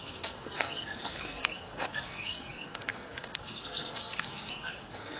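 Birds chirping and calling: many short, quick whistled notes that slide up or down, overlapping one another, with a few sharp ticks among them.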